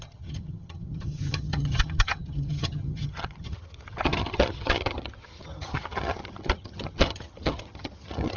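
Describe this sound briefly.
Metal clicks and clanks of a folding aluminium camp table being put together, its frame bars fitted and the tabletop panels set down on it.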